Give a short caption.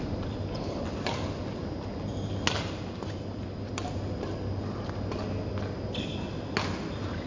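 Badminton rackets striking a shuttlecock during a doubles rally: about half a dozen sharp hits at irregular gaps, in a large hall, over a steady low hum.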